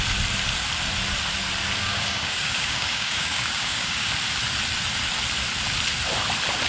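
Steady outdoor background noise with a low, even hum like a distant motor that fades out about a third of the way through. There are a few faint light ticks near the end.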